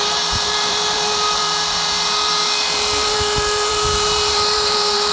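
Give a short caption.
CNC router spindle running steadily as its bit carves into a pine sign board through a vinyl paint-mask film: a constant high whine with several steady tones over a noisy hiss.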